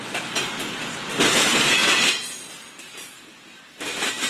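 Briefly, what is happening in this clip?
Double-stack intermodal freight train of well cars rolling past.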